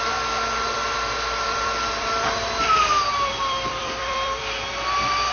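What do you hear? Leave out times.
Portable electric air pump whirring as it inflates an inflatable kayak.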